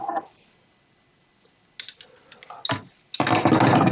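Metal hand tools and tube fittings handled on a wooden workbench: a few light clicks about halfway through, then a louder run of clinking and clattering near the end.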